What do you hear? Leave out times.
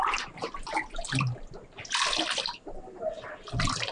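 Water sloshing and dripping as a cloth is dipped and wrung out in a plastic bucket of hot water.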